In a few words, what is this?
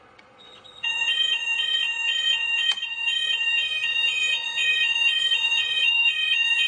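fire alarm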